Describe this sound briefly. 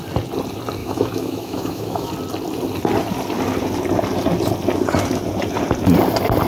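A pot of leafy vegetables boiling over an open wood fire.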